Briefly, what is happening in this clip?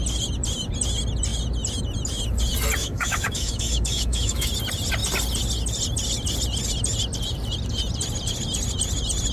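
American robin nestlings begging: dense, rapid high-pitched peeping that goes on without a break, over a low steady rumble.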